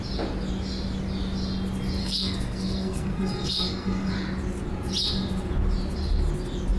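Marker squeaking on a whiteboard as words are written: a run of short, high squeaks, the louder ones coming every second or so.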